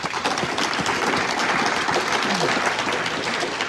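Audience applauding: a steady clatter of many hands clapping.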